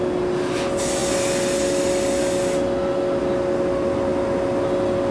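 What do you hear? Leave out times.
Old JNR-era local electric train standing at the platform, its onboard equipment giving a steady hum with two held tones.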